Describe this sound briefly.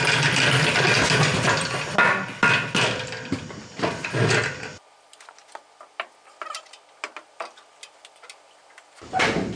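Shop work noise: a busy run of knocks, clanks and taps from tools and parts.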